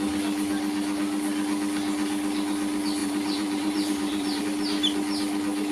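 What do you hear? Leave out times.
Baby chicks peeping in rapid series of short, falling cheeps.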